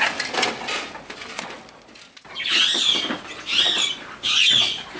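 Cloth rustling as a cage cover is handled, then a pet bird gives three short calls about a second apart.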